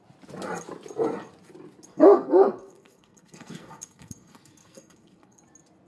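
Great Dane barking: a few short vocal sounds, the loudest two barks in quick succession about two seconds in.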